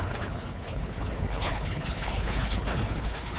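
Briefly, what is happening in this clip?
Heavy vehicle noise: a steady low engine rumble under dense, irregular rattling and clattering.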